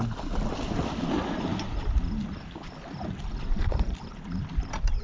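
Wind buffeting the microphone, with scattered clicks and taps from footsteps and carried fishing gear.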